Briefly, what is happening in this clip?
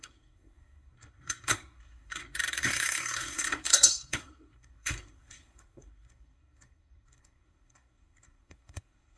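Restored 1960s Duncan parking meter being worked.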